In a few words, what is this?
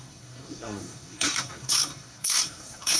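ratchet wrench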